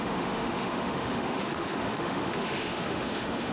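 Trading cards being handled: a few soft slides and light clicks of card stock over a steady low room hum.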